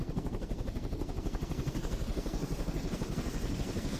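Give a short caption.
Turbine helicopter running on the ground with its main rotor turning, a steady rapid rotor chop under a turbine hiss.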